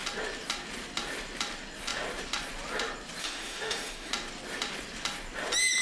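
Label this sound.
paper whistle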